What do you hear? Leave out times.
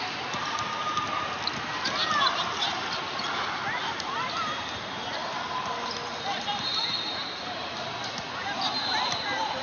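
Basketball game sounds in a large hall: a basketball bouncing on the hardwood court, short high squeaks of sneakers, and steady chatter of spectators and players.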